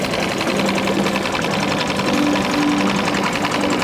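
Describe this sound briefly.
Mercury 4 hp four-stroke outboard motor idling in neutral, a steady, fast and even clatter.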